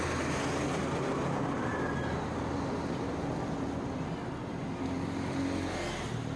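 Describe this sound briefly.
A motor vehicle's engine passing close by.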